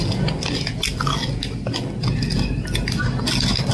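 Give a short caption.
A person chewing crunchy food, with scattered soft crunches and clicks.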